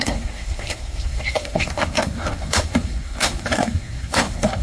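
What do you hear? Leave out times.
Machete chopping green bamboo poles.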